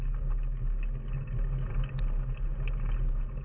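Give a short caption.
Wind and road vibration on a handlebar-mounted action camera as a mountain bike rolls over a gravel dirt track: a loud, steady low rumble, with scattered clicks and ticks of gravel and bike rattle.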